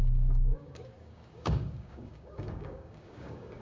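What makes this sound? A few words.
garage door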